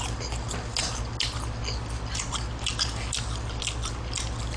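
A person chewing a mouthful of McDonald's fast food close to the microphone: irregular wet mouth clicks and smacks, several a second, over a steady low hum.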